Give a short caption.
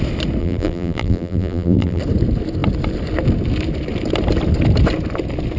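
A hardtail mountain bike descending a dry, rocky dirt trail at speed: wind rushes over the microphone, and the 26x2.5 Continental Mountain King tyres rumble over the ground. Frequent clicks and rattles come from the bike as it goes over bumps.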